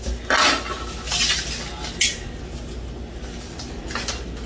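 Kitchenware clattering: two sharp knocks a little under a second apart, then a single light click about one and a half seconds in, over a low steady hum.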